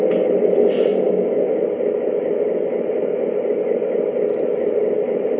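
Lionel Legacy NW2 model diesel switcher's onboard sound system playing a steady diesel idle, with a short hiss about half a second in.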